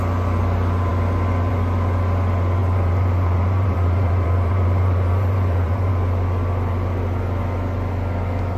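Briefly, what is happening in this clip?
Diesel locomotive, an EMD GP40PH-2B, running steadily with a constant low drone and a steady even hum above it.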